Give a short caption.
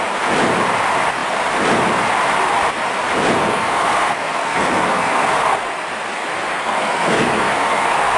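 Wrestling match audio.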